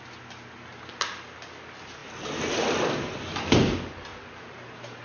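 A door sliding along its track with a rushing rumble and shutting with a heavy thud about three and a half seconds in, after a couple of light clicks, over a steady low hum.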